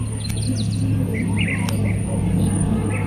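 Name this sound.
bird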